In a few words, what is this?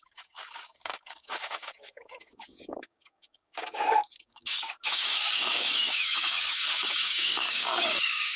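drill mixer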